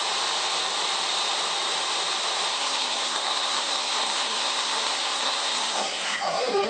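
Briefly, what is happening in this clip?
Table saw running and cutting a wooden board with a steady high whine.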